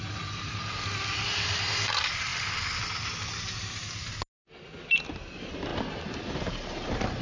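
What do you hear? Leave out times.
Lego 9V train motor running as the train rolls along its track.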